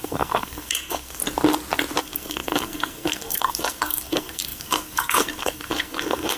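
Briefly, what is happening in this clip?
Close-miked eating of spicy raw shrimp: steady chewing and crunching, with crackles as the shells are pulled apart by hand.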